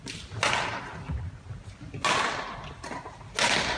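Badminton rackets striking a shuttlecock in a rally: three sharp hits about a second and a half apart, each ringing briefly in the sports hall's echo. The last, an overhead stroke, is the loudest.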